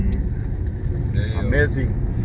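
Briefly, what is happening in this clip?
Moving car heard from inside the cabin of a BMW 3 Series: a steady low engine drone.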